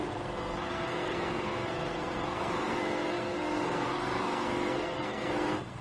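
Cloth buffing mop spinning on a lathe with the edge of a wooden platter pressed against it, a steady rubbing over the hum of the lathe and dust extractor. The sound drops sharply near the end as the platter comes off the mop.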